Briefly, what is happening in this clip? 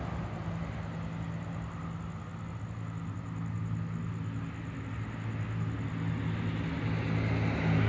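A motor vehicle passing nearby.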